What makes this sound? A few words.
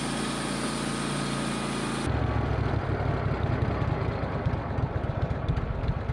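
bandsaw mill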